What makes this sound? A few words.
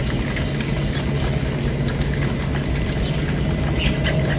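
songbird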